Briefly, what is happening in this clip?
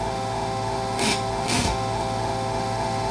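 Portable twin-tank air compressor's motor running steadily and growing slightly louder.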